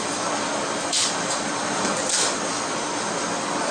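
Two brief, soft scraping sounds, about a second in and just past two seconds, over a faint steady hiss: metal tweezers picking up half-pearls and pressing them onto a strip of interlon foam.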